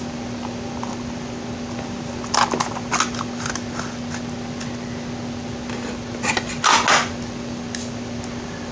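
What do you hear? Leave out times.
Plastic cassette tapes and their cases handled by hand: scattered clicks and rattles.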